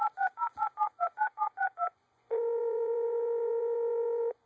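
A phone dialing a number: a rapid string of about a dozen touch-tone keypad beeps, about six a second. After a short pause comes a steady two-second ringing tone as the call rings through.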